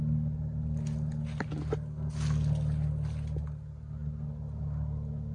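A steady low hum of a running motor, with a few light clicks and a short rustle about one and a half to two and a half seconds in.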